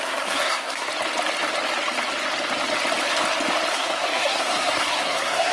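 Hot oil in a propane turkey fryer pot bubbling and sizzling steadily as a whole turkey is lowered into it.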